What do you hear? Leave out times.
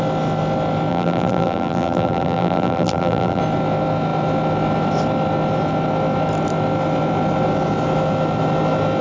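Airbus A330-300's Rolls-Royce Trent 700 turbofan engines heard inside the cabin during the climb after takeoff: a steady roar with several steady whining tones over it.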